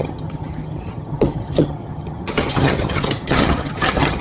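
Plastic crouton bag crinkling and rustling as croutons are shaken out of it over a salad bowl, starting about halfway through. Before that, two short sounds over near quiet.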